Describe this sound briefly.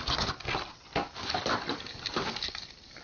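Irregular clicks, crinkling and rustling of hands handling a plastic toy and its packaging.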